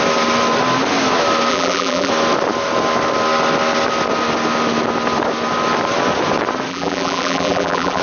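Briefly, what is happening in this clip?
Outboard motor of a wooden river pirogue running steadily at speed through rapids, a constant engine note over the rush of water and spray along the hull, with wind on the microphone.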